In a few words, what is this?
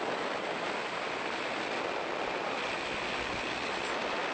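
model airplane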